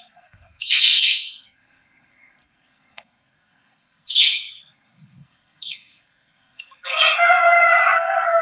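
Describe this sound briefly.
Alexandrine parakeets calling.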